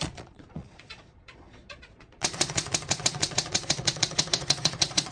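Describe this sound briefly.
1934 Corona Four portable typewriter.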